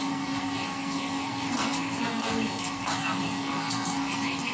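Small bird chirping faintly and repeatedly, about three high chirps a second, over a steady low hum. A few light clicks of a spatula against a frying pan come around the middle.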